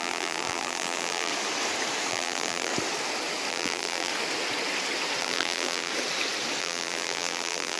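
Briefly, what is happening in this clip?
Shallow river running fast over a stony bed: a steady rushing of water.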